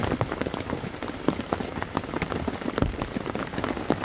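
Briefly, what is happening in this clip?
Steady rain.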